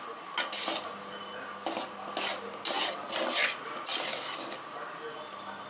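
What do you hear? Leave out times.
A perforated metal ladle stirs and scrapes crumbly sweet aval puttu (flattened rice with jaggery and coconut) around a metal pan. Irregular scrapes and clinks come against the pan's bottom and sides, over a faint steady hum.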